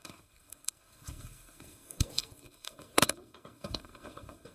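Phone handling noise: fingers rubbing and tapping on a phone held with a hand over its lens and microphone, an irregular string of clicks and knocks with low rustling, the loudest knock about three seconds in.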